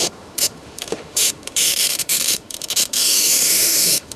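Oil-filled glass cutter's wheel scoring a pane of greenhouse glass along a straightedge. It makes a scratchy hiss in several short strokes with pauses, then one longer stroke about three seconds in. The score is made in stages, pausing and then resuming the pressure rather than in one pass.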